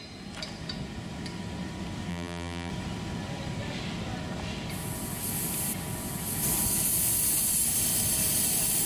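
Propane gas hissing from a cylinder's valve as it is opened with a tool during a gravity-feed transfer. The hiss starts about halfway through and grows louder about two-thirds of the way in, after a few short metal clicks at the start.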